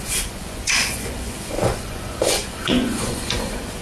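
A few light, separate clicks and knocks of metal lathe parts being handled on a mini lathe, the sharpest about half a second in.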